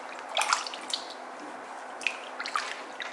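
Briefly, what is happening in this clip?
Pork being washed by hand in water, with scattered light splashes and drips.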